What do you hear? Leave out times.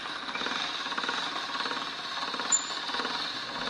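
Chrome pasta roller machine running, its rollers and gears giving a steady rapid rattling as a sheet of fresh lasagne dough is rolled through.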